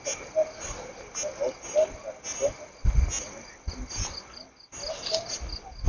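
Night insects chirping in a steady repeated rhythm of high pulses, about two a second, with dull footsteps and rustling of grass as people pick their way down a steep dirt path.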